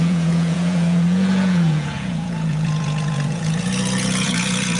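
Ferrari 458 Italia's V8 engine running with light revs. Its pitch rises about one and a half seconds in, settles lower, blips again briefly midway, then holds steady.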